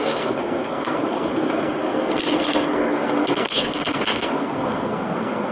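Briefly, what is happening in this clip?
Crumpled paper wrapping rustling as flower stems are handled and gathered into a bouquet, with a few sharp crinkles.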